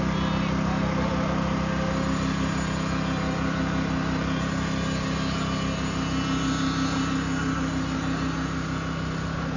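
An engine running steadily at a constant speed, a loud, even drone with a low hum that holds unchanged throughout.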